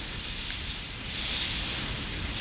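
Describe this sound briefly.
Steady rushing wind and road noise from a vehicle driving on a paved road, with wind buffeting the microphone.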